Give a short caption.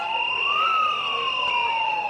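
A siren winds up.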